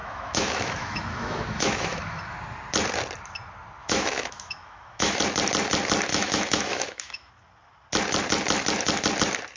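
Smart Parts Shocker SFT electropneumatic paintball marker firing in ramping mode: a few short bursts of shots, then two long rapid-fire strings of about two seconds each, the second starting about eight seconds in.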